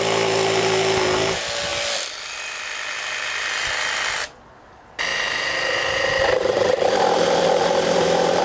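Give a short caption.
Makita barrel-grip cordless jigsaws cutting through a thick timber plank, the blade running steadily through the wood.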